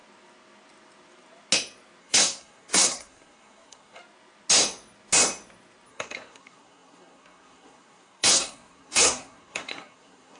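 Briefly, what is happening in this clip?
Heavy hammer blows on a hot punch, driving it into a red-hot steel bar on the anvil. The blows are sharp and metallic, each with a short ring, and come singly and in quick twos and threes with pauses between.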